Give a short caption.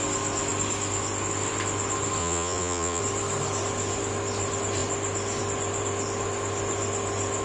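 Aquarium air pump humming steadily, with air bubbling through the tank.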